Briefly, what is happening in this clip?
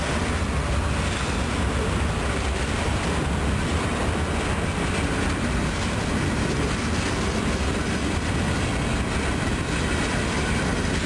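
Freight cars rolling past over a grade crossing: a steady noise of steel wheels on the rails, with the clickety-clack of wheels crossing rail joints.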